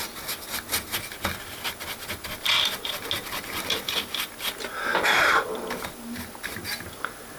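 A brush scrubbing dust out of the inside of a Solartron 1250 analyser's case: quick, dry bristle scratches and light ticks against the chassis, with one louder rushing stroke about five seconds in.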